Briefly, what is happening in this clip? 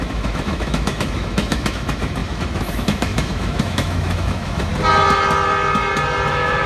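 Passenger train cars rolling past, the wheels clicking over rail joints.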